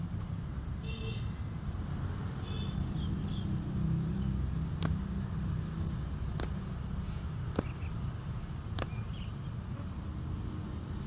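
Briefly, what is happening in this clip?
Outdoor ambience.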